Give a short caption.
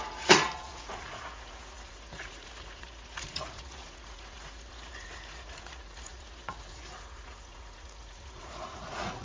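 Stir-fried chicken and water spinach sizzling in a pan.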